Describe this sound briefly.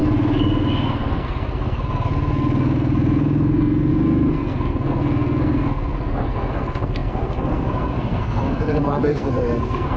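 Motorcycle engine running steadily under the rider while riding.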